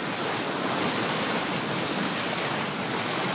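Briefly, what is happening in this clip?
Steady rush of seawater churned up by a moving boat's bow wave.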